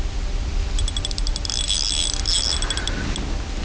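Rapid metallic clicking from a spinning reel for about two seconds, starting a second in: the drag giving line as the snagged lure is pulled, just before the line breaks.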